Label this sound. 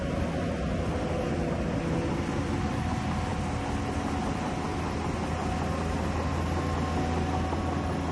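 diesel engine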